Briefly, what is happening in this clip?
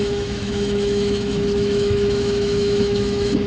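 A few sharp plastic clicks and snaps, one after another, as the top cover of a TVS LP 44 BU thermal label printer is unlatched and lifted open, over a steady electrical hum.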